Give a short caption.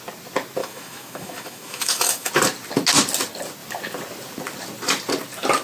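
Basset hound gnawing on a chew held between its paws: irregular crunching and clicking of teeth on the chew.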